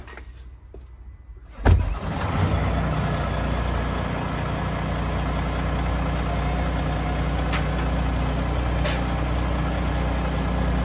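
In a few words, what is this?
truck engine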